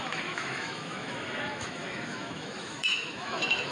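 Metal baseball bat striking the ball on a swing: a single sharp ping with a short metallic ring about three seconds in, over low stadium background noise.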